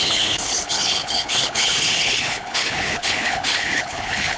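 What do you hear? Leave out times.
A hand-held turning tool cutting into a large log spinning on a wood lathe.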